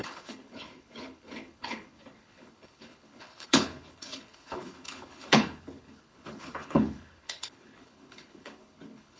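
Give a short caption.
Irregular knocks and clatter of metal bar clamps and wooden boards being handled and set on a workbench, with some rubbing between.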